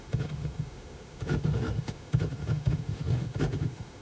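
Ballpoint pen writing on a lined paper pad: a string of faint, short pen strokes as a word is written out.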